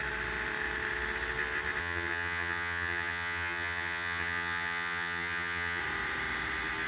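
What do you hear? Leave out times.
Model railcar's electric motor and gears running under a microcontroller's PWM drive, whining with several steady tones over a gear buzz.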